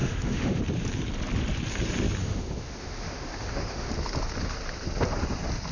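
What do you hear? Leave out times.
Wind rushing over the microphone as a Trek Remedy mountain bike rolls down a dirt and gravel trail, with tyres crunching and many small clatters from the bike over the rough surface.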